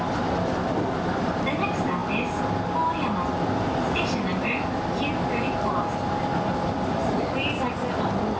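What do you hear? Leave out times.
Steady hum and whir inside the cab of an electric train standing still, its onboard equipment running, with scattered faint clicks.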